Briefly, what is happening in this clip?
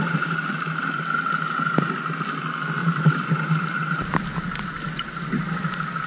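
Underwater sound picked up through the water by a diving camera: a steady high-pitched hum over a faint hiss.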